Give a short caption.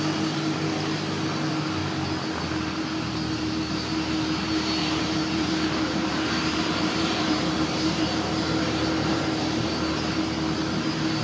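Airbus A330's jet engines running steadily: an even rush of noise with a steady hum and a high whine.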